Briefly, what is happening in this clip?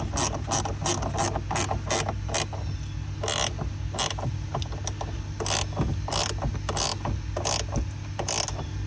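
Ratcheting wrench clicking in short irregular runs while tightening a car battery terminal clamp.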